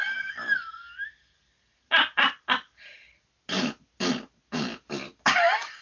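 A woman laughing: the end of a laugh fades out, then three quick voiced 'ha' bursts come about two seconds in, followed by a run of breathy, cough-like bursts about two a second.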